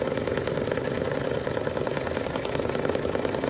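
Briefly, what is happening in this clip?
Brother Luminaire embroidery machine starting to stitch.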